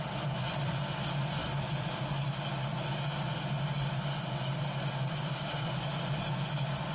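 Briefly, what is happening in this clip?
Pratt & Whitney PT6 turboprop engine of a Daher TBM running steadily at ground idle.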